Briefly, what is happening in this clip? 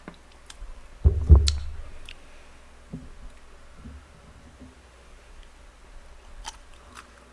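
Close-miked chewing and biting of boneless fried chicken, with small wet clicks of the mouth throughout.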